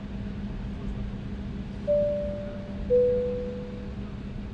Binaural recording of Embraer 170's landing in Sankt-Petersburg.
recorded with Soundman OKM + Sony D100
sound posted by Katarzyna Trzeciak
Северо-Западный федеральный округ, Россия, 4 September